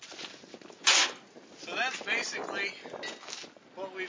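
A single short, sharp bang about a second in, followed by a man's voice.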